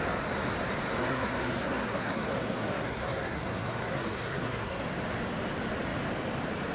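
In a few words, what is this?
floodwater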